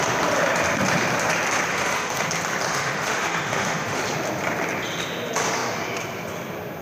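Busy sports-hall ambience: a dense wash of voices and movement, with sharp pings of shuttlecocks being hit on neighbouring badminton courts.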